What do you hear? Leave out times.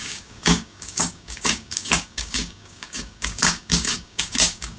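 Slime squished and kneaded by hand, giving crackles and sharp clicks.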